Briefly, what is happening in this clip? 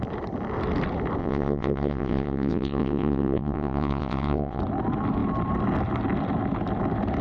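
Waterfall crashing down right at the microphone, water pouring and splashing onto it in a loud, steady rush.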